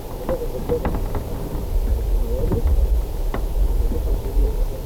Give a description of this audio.
LOM geophone on the very tiny ice at the park riverside. the ice work as membrane so you can hear speaking passengers...